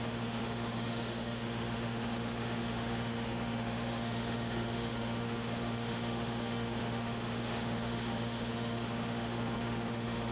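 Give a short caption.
Engine-driven welding machine running steadily under the crackling hiss of two stick-welding (SMAW) arcs burning on a large steel pipe joint.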